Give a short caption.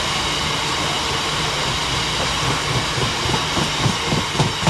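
Freight train's open box wagons rolling past at speed: a steady rumble and rattle of wheels on rail.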